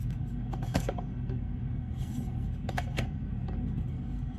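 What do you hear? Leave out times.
Oracle cards handled one at a time, with scattered soft clicks and taps as cards are moved on the deck, over a steady low hum.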